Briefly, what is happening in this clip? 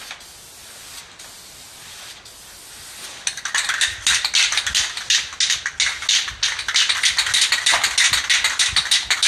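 Aerosol can of gloss black enamel spray paint hissing as a coat is sprayed on.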